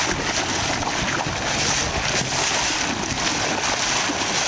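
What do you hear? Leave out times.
Wind buffeting the microphone over the steady rush of churning sea water along a boat's hull.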